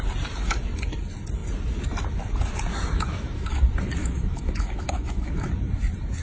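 A young macaque biting and chewing longan fruit, with small irregular clicks and crunches, over a steady low rumble.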